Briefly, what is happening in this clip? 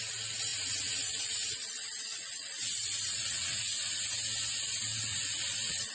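A 2000 W handheld fiber laser welder running a bead along a steel fillet joint: a steady hiss with a low hum underneath.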